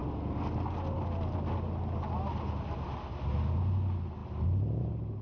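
Audi S4 engine running under load as the car drives on lake ice, its note stepping up in pitch about three and a half seconds in and again about a second later, with wind buffeting the exterior-mounted microphone.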